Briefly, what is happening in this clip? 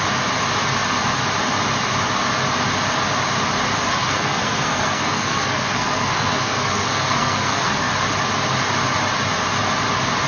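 Steady drone of running plant-room machinery.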